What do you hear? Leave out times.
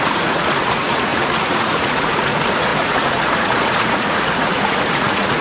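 Footsteps on a leaf-covered forest trail, with short scattered crunches.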